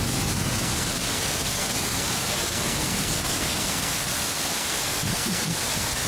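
Torrential rain: a steady, even hiss of a heavy downpour.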